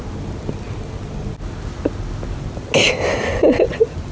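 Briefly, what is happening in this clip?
A woman's short breathy laugh.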